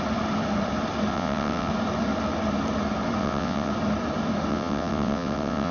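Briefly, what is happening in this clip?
Midea MK-12S03E stainless-steel electric kettle heating a small amount of water.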